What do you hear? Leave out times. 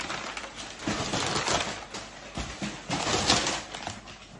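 Crumpled brown packing paper and cardboard flaps rustling and crinkling in uneven swells as the paper is pulled out of a delivery box.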